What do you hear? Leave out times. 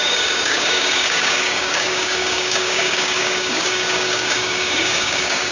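A steady whirring hiss with a faint constant hum, holding level throughout.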